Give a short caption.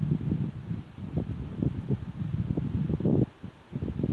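Wind buffeting the microphone in irregular gusts.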